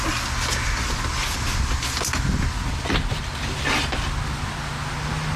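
Knocks and clatter of RV panels and wood being pulled apart by hand, with one sharp knock about three seconds in, over a steady low hum.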